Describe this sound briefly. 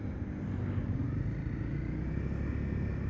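Honda CB300F motorcycle's single-cylinder engine running on the move, its pitch rising and falling several times as it speeds up and eases off, over a steady low rumble of road noise.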